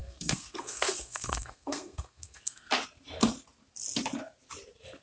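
Irregular crackling and rustling right at a phone's microphone, as the phone is handled with hair brushing over it.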